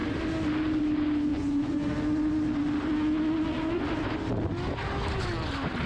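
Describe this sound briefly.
Sport bike engine held at high revs at speed, with wind rushing past.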